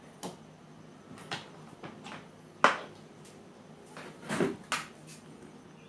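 Scattered light knocks and clicks of objects being handled on a work surface, about six in all over a faint steady hum. The sharpest and loudest comes about halfway through, and a short cluster follows near the end.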